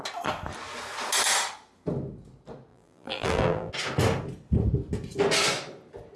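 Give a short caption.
A steel filing-cabinet drawer on its metal telescopic slides being handled and worked into the cabinet body: an irregular series of metal clunks, knocks and rattles.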